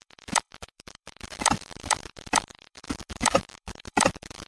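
Computer mouse clicking: about seven sharp, faint single clicks at irregular intervals of half a second to a second.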